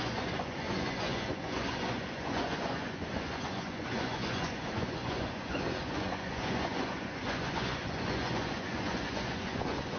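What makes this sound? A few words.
freight train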